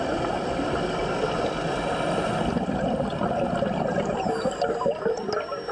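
Underwater water noise: steady rushing with bubbling and gurgling, with a faint high thin tone sliding in and out near the end.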